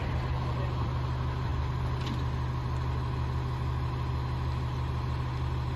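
Autocar garbage truck's engine idling steadily while the truck stands for loading.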